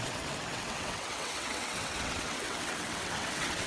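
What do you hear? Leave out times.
Steady rushing and splashing of a thick jet of water from a hose pouring into water pooled behind free-standing plastic flood barriers.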